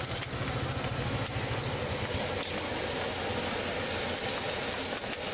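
A small engine idling close by, a low steady throb that fades out about two seconds in, over a constant hiss of street noise.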